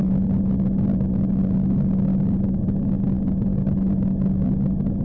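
Generator running with a loud, steady low hum over a rumble.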